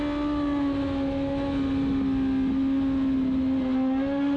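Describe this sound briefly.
Suzuki GSX-R 1000 inline-four with an SC-Project CRT exhaust pulling under throttle on the move, with constant wind rush.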